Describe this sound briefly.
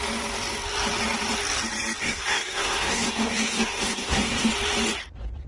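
Cordless angle grinder with a thin cut-off disc cutting through the steel of an old diamond saw blade: a loud, steady, high-pitched grinding screech.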